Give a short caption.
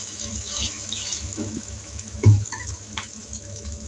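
A few clinks of spoon on bowl.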